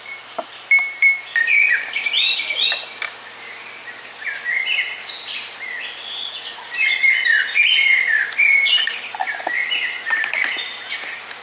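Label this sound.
birds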